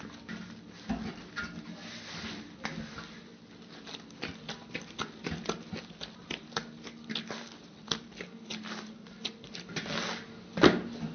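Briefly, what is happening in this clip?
Paratha dough being mixed and kneaded by hand in a large metal pan: irregular soft knocks, slaps and scrapes of the dough and hands against the metal, with a few louder knocks, over a steady low hum.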